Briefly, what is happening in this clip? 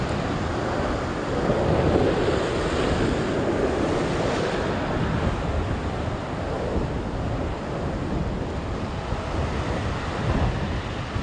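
Ocean surf washing and foaming around a rock ledge, with wind buffeting the microphone.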